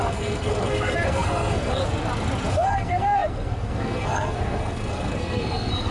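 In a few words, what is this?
vehicle horn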